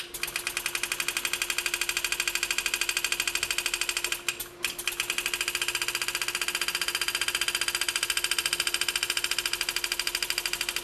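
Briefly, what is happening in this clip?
Pneumatic power-assist engraving handpiece hammering a graver through a metal plate while making a flare cut.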